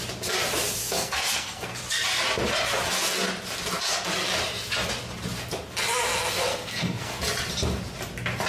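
Latex party balloons being blown up by mouth: a series of forceful rushing breaths into the balloons, each under a second long, coming roughly every second.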